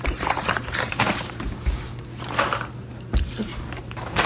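Foil chip bags crinkling and rustling in irregular bursts as a chip is picked out of one, busier near the end.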